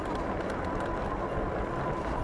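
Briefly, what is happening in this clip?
Rattan LM750 fat-tire e-bike ridden up a bumpy road under motor power: a steady rumble of wind and tyres.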